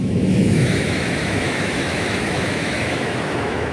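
Jakarta–Bandung high-speed train, a CRRC electric multiple unit, passing at speed. A loud rushing noise of air and wheels swells within the first second, holds, then begins to fade near the end as the train draws away.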